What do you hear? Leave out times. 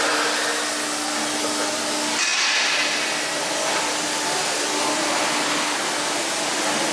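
Hydraulic pump and motor of an Ermak HAP 1270x35 CNC hydraulic press brake running: a steady hum with one constant tone over a hiss.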